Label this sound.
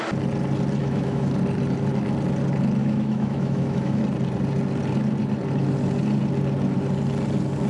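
race car engine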